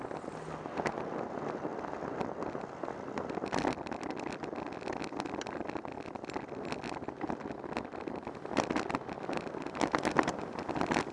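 Bicycle riding along a city street, heard from a camera mounted on the bike: a steady rush of wind and road noise with frequent sharp knocks and rattles, thickest a little past halfway.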